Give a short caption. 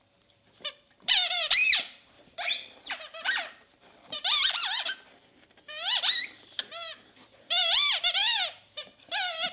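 Squeaky dog toy being chewed.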